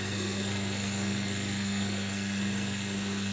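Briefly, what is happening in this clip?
Hydraulic double-die paper plate making machine humming steadily while running.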